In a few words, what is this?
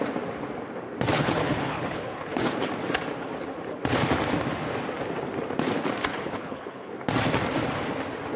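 fireworks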